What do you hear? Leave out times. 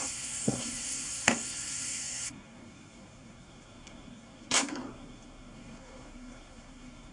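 A wooden dal masher (ghotni) churning cooked lentils into a smooth paste in a pan.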